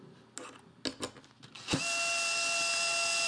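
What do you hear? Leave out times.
Power drill/driver running in bursts as it drives 4x30 wood screws into 3D-printed plastic brackets.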